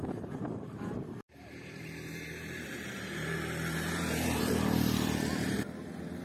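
A road vehicle's engine running, with wind noise on the microphone. The sound cuts off abruptly about one and a half seconds in. It resumes as a steady engine hum that grows louder, then drops sharply near the end.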